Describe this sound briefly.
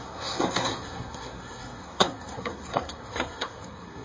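Scattered metallic clicks and clinks of hand work on a steel mower frame, bolts and tools being handled and fitted, over a steady background hiss.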